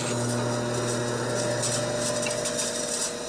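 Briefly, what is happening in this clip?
Steel City bench grinder running with a steady motor hum while the edge of a quarter-inch beading and parting tool is ground on its wheel.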